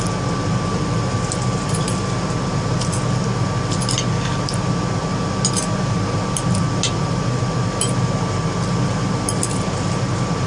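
Metal forks clinking and scraping on a plate as instant noodles are twirled and eaten: scattered small clicks, about one a second, over a steady low hum with a faint high whine.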